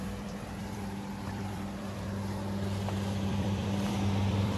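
A steady low machine hum under a rushing noise that swells about three and a half to four and a half seconds in and then eases off.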